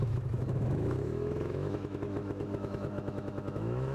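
Ski-Doo MXZ 600 two-stroke snowmobile engine running, its pitch rising with the throttle about a second in and again near the end. It does not sound healthy; the rider suspects a faulty tether switch or the engine computer.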